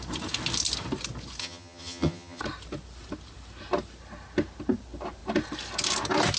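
Clear slime being stretched and squeezed in the hands, giving scattered soft sticky clicks and pops, with a louder cluster near the end.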